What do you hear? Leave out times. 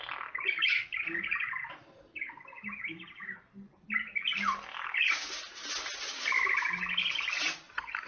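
Budgerigars chattering in quick bursts of short chirps and warbles.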